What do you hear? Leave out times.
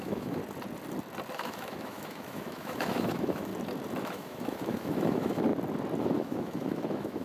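Keihan electric train running on an elevated line: a steady rumble of wheels and running gear.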